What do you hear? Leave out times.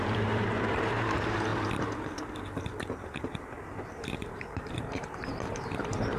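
Fingers scooping and scraping through wet chalk paste in a plastic tub, with sharp crunching clicks of chalk being chewed.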